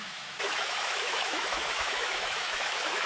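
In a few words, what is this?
stream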